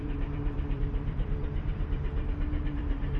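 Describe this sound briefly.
Steam locomotive 3801 working through a tunnel towards the listener, its exhaust beating in a quick, even rhythm that grows louder as it approaches, over a steady hum.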